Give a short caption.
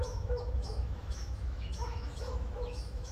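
Small birds chirping and twittering in quick, high-pitched notes over a low steady rumble.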